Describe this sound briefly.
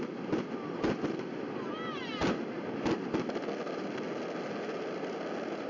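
Aerial fireworks display.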